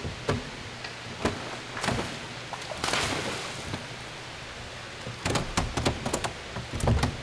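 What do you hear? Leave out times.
Steady rush of water over a low hum.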